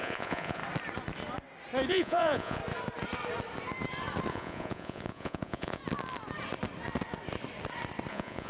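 Basketball game sounds on a hardwood court: a ball bouncing and players' footfalls make a steady stream of sharp knocks, under the chatter of voices in the gym. About one and a half seconds in comes a loud, short, gliding squeal.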